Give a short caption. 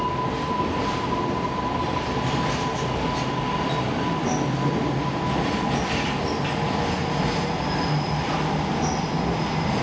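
Container freight train wagons rolling slowly past, with a steady rumble of steel wheels on rail.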